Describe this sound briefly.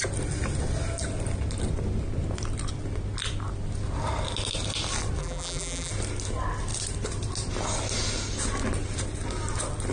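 A person chewing and crunching lettuce leaves picked off the plate by hand, with scattered sharp clicks and crackles.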